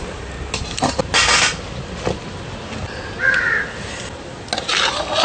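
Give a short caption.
Scraping and knocking against a steel pot and bowl as thick spinach curry is served out.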